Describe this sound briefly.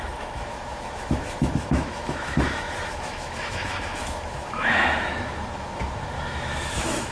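A kitchen knife cutting and trimming fat off a raw brisket on a wooden cutting board.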